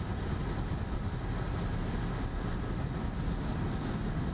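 Steady road and engine noise inside a car cabin at motorway speed, with tyres running on a wet, rain-soaked road.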